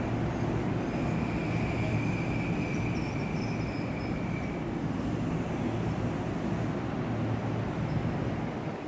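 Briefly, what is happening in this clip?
Long Island Rail Road M9 electric multiple-unit train rolling along the platform, a steady rumble of motors and wheels on rail.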